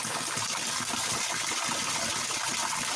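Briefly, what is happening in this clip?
Water pouring from a garden hose in a steady stream and splashing onto a person bathing under it and onto the ground.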